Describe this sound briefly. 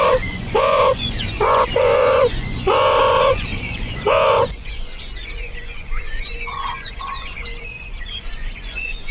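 Birds giving loud honking calls, repeated quickly in several short clips with brief silent gaps between them.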